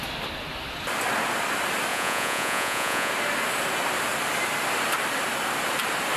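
Steady automotive assembly-line ambience: a low rumble that changes abruptly about half a second in to an even, loud hiss, with a couple of faint clicks.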